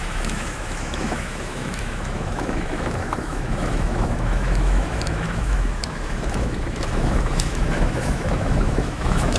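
Wind buffeting the camera microphone, a steady low rumble with a hiss above it and a few faint clicks.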